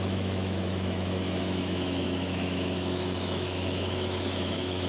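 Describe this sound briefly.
Light aircraft's engine and propeller, heard from inside the cabin, droning steadily in flight as an even, low hum.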